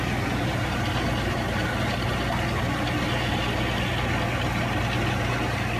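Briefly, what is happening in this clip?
Aquarium air pump humming steadily, with the bubbling of air lines and airstones in the tank.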